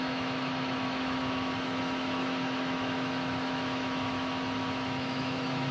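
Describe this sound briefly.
Electric pressure washer running steadily: a constant motor-and-pump hum, with the water jet hissing against the aluminium fins of an air-conditioner coil.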